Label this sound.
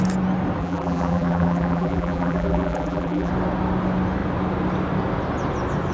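birds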